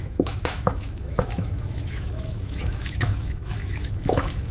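Wooden spatula stirring a wet mash of crumbled tofu and flour in a stainless steel bowl: irregular soft taps, scrapes and squelches as the mix is worked.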